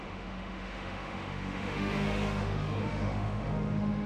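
A motor vehicle engine running with a steady low hum, getting louder about two seconds in.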